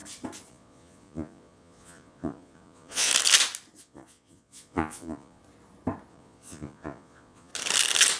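A deck of tarot cards shuffled by hand: scattered soft taps and slides of cards, with two louder rushes of card noise, about three and a half seconds in and again near the end.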